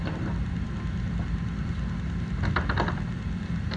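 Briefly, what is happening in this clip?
Steel tool parts clinking at a bench vise: a few light clicks.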